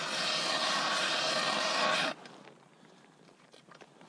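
Ice auger drilling through thick lake ice, a steady grinding that stops abruptly about halfway through.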